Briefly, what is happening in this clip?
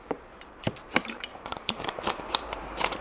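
Thin plastic water bottle crackling and popping as it is drunk from: a run of irregular sharp clicks.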